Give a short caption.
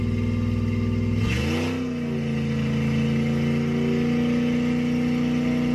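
1997 Chevy Silverado 305 V8 running through Edelbrock shorty headers and a Gibson MWA muffler.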